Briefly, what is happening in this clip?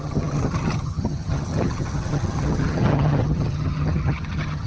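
Wind buffeting an action camera's microphone during a downhill mountain-bike descent on snow, with the bike rattling and its tyres rolling underneath.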